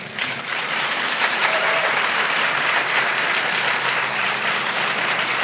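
Audience applauding, starting about half a second in and then holding steady.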